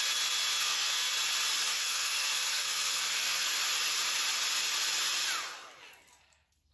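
Handheld hair dryer blowing steadily on freshly airbrushed paint on a crankbait to dry it, a rushing airflow with a faint motor whine. About five and a half seconds in it is switched off and winds down, its whine falling away.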